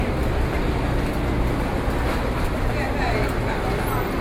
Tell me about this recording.
walking in the Traditional Market, Sony PCM D50 + Soundman OKM II